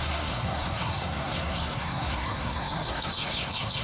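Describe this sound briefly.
Small songbirds calling and singing in short phrases at intervals.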